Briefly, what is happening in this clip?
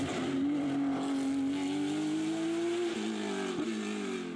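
Porsche 991.2 GT3 Cup's 4.0-litre flat-six race engine at high revs, its pitch climbing through the gears and dropping sharply on downshifts and lift-offs, several times over.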